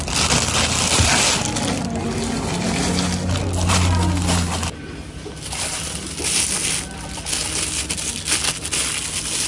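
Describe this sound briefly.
Clear plastic wrapping around new sandals crinkling and rustling as it is handled.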